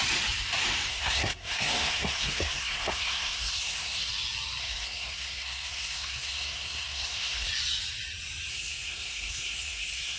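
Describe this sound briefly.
Steady high-pitched insect chorus hissing throughout.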